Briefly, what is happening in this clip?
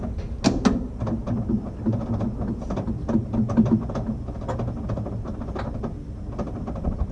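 Water running into the drum of an LG 18 kg top-load washing machine as it fills, heard from inside the drum, with scattered small clicks and drips.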